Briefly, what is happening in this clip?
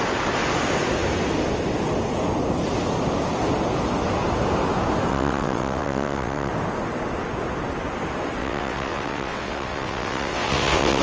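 Ocean surf: waves breaking and washing ashore in a steady rush that swells and ebbs.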